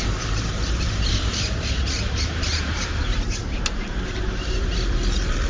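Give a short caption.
Street traffic: a low steady rumble of passing cars.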